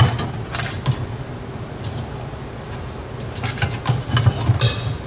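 Electric range controls being set: a sharp click at the start and another just before a second in, a run of light ticking, then a sharp click near the end.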